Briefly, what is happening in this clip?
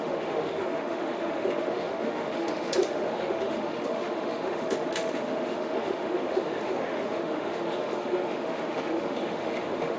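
King crab leg shells cracking and snapping as they are broken apart by hand: about five sharp cracks.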